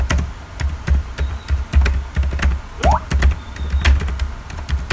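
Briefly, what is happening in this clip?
Typing on a computer keyboard: quick, irregular key clicks with low thuds beneath them, in bursts and short pauses.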